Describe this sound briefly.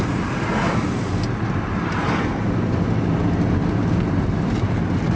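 Steady engine drone and road noise heard from inside a vehicle's cab while driving.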